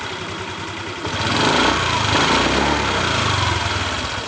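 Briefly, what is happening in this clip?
Honda Vario 150 scooter's single-cylinder engine running.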